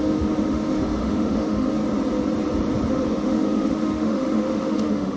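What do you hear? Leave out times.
Electric radiator cooling fans running with a steady whirring hum, on with just the ignition key although the thermostat switch is still cold: the thermostat lead has been wired to ground, so the fans run all the time.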